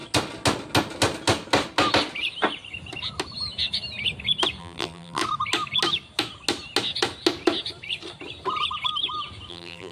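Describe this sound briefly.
Claw hammer driving nails into split bamboo slats.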